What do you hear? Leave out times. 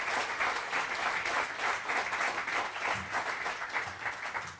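Audience applauding.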